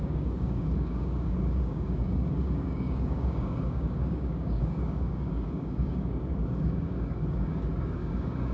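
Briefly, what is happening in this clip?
Suzuki Every kei van driving at city speed, heard from inside: the steady drone of its small three-cylinder engine with tyre and road noise.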